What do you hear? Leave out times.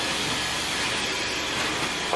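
Dyson V11 cordless stick vacuum cleaner running on the floor.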